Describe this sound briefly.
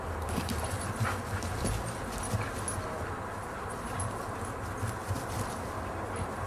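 Lurchers running and playing on a grass lawn: scattered paw thuds and rustles on the turf.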